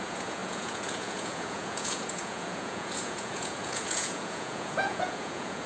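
Steady hiss with faint crisp crackles and light clicks as fuchka are picked from ceramic bowls and eaten, a few of them between about one and a half and four seconds in.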